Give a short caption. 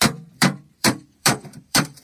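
Thin tin-plate oil cans being hacked open with a machete.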